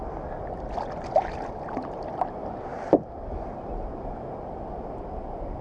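Water splashing as a rockfish is pulled up out of the sea beside a kayak, with a few short squeaks, the last and loudest falling in pitch about three seconds in. Steady wind and water noise underneath.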